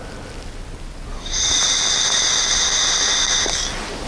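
A drag on an e-cigarette: a steady, high hissing whistle of air drawn through the atomizer as the coil fires. It starts about one and a half seconds in and lasts a little over two seconds.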